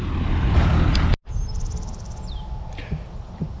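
Heavy diesel engine running steadily, cut off abruptly about one and a half seconds in. A quieter outdoor background follows, with a short burst of high, rapid chirping.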